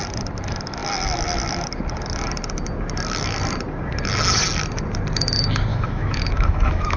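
Spinning reel being cranked, its gears and ratchet making a fast run of clicks, as the rod bends under a hooked fish that the angler takes for a carp.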